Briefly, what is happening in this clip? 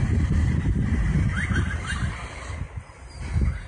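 Wind buffeting a phone microphone in uneven low gusts, over outdoor street noise from traffic below.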